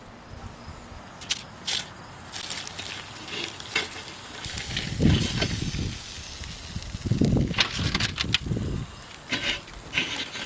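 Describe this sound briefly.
Handling noise around an aluminium foil pan.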